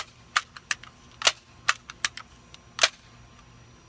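Multi-pump air rifle being pumped to charge it, the pump lever giving a string of sharp clacks through the first three seconds.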